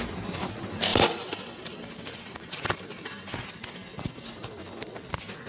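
Dough handled close to a microphone: scattered soft taps and clicks, with one loud sharp click about half a second in.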